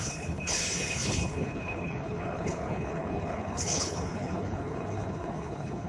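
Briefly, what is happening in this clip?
WDP4B diesel-electric locomotive with its 16-cylinder two-stroke EMD engine running as the train rolls in along the platform.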